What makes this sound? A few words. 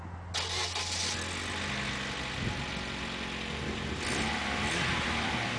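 car engine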